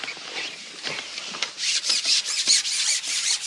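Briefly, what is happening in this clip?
A Maver carbon fishing pole being shipped, sliding and rubbing through the angler's hands.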